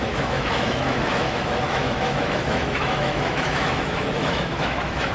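Busy restaurant din: a steady mix of background noise with small scattered clinks and clatter of dishes and utensils.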